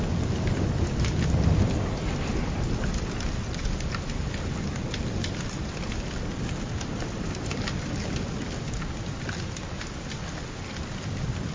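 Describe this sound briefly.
Steady rain falling.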